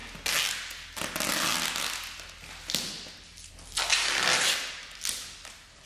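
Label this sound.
packing tape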